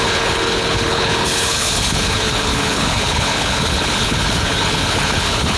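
Scania G480 hooklift truck's diesel engine running steadily while its hydraulic hook arm works a tipped steel container. About one and a half seconds in, a steady whine stops and a short hiss sounds.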